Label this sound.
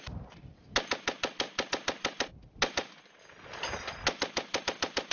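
machine gun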